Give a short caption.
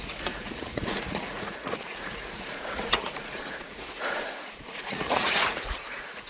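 Trek Fuel EX 7 full-suspension mountain bike rolling over a rough forest singletrack: tyre noise on dirt with irregular knocks and rattles from the bike as it goes over roots and rocks.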